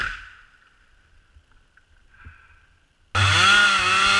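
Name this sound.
chainsaw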